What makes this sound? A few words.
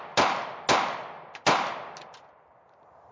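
pistol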